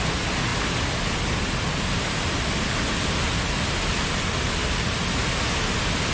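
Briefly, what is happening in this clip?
Mountain waterfall rushing: a steady, unbroken roar of falling water, heaviest in the low end.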